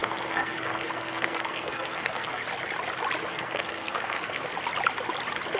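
River water flowing steadily, a continuous rush dotted with many small trickling splashes.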